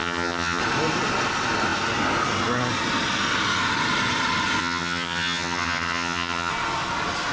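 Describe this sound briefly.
Oxy-fuel cutting torch burning with a steady, loud hiss as it cuts through suspension bracket bolts seized with rust.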